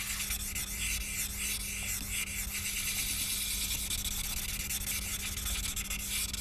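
Paper smudge stick (blending stump) rubbing graphite across drawing paper in repeated semicircular strokes, a continuous soft hiss that swells and fades with each stroke.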